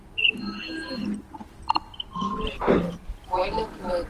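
Voices talking in short bits over a video call, with a sharp click about two seconds in.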